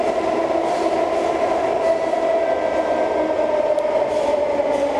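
SMRT C651 metro train running, heard from inside the carriage: a steady rumble of wheels on the track with the whine of its traction motors, the whine sinking slowly in pitch.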